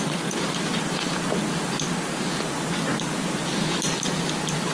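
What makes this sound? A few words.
crochet hook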